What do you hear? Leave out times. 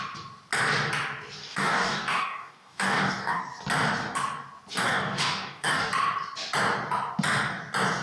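Table tennis rally.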